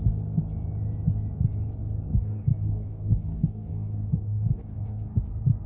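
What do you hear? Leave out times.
Film soundtrack.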